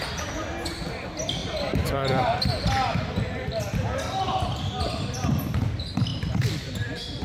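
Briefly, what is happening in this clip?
Basketball being dribbled and bouncing on a hardwood court, mixed with players' and spectators' voices, echoing in a large gym.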